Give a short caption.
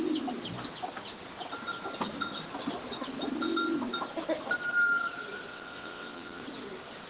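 Farmyard poultry calling.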